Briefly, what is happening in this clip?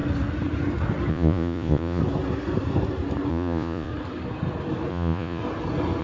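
Electric e-bike motor whining under way, its pitch rising and falling with speed.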